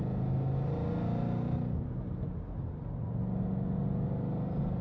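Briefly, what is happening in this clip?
Supercharged 5.4-litre V8 of a 2011 Ford Shelby GT500 breathing through an MBRP mandrel-bent stainless steel header-back exhaust, heard from inside the cabin. The engine accelerates through the gears: the exhaust note climbs in pitch, falls at each upshift and climbs again.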